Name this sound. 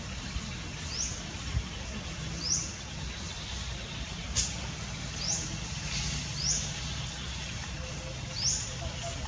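bird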